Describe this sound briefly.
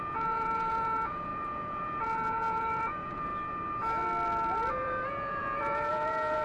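Renault GBA fire engine's siren on an emergency run.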